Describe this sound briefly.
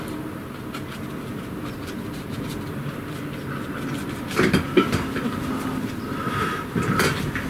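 Bristle brush scrubbing and dabbing acrylic paint onto cartridge paper and working paint on a paper palette. It comes as faint, scratchy rubbing in a few short bursts.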